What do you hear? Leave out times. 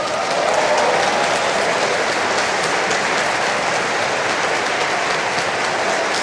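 Audience applause in a concert hall after an opera aria.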